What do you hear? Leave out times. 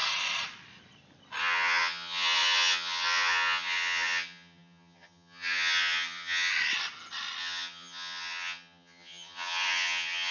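Scarlet macaw calling.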